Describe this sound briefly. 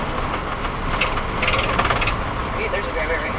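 Fire-department vehicle driving on a gravel road: a steady low rumble of engine and tyres, with short bursts of rapid rattling and clinking a few times.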